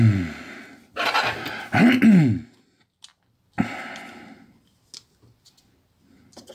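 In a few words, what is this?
man's voice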